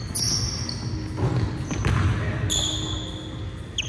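A basketball bouncing several times on a hardwood gym floor, with sneakers squeaking on the court in between.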